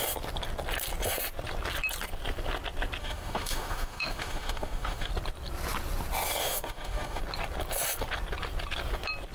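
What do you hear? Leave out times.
Close-up eating sounds: wooden chopsticks clinking and scraping against a glass bowl, with slurping and chewing of noodles. Many short clicks and mouth noises through the stretch, over a steady low hum.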